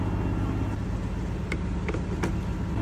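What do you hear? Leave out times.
Heavy diesel semi-truck engine rumbling steadily on the move.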